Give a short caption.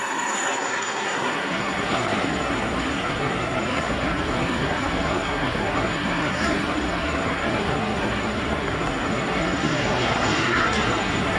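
Jet engines of a climbing Airbus A330 airliner, a loud steady roar.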